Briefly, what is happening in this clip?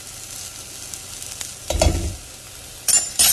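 Long-grain rice, onion and garlic sizzling steadily in oil as the rice is toasted on medium heat, stirred with a wooden spoon in an enamelled pot.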